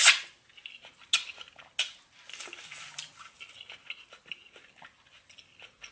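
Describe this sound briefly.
A person eating close to the microphone: chewing with wet mouth smacks and clicks, irregular throughout.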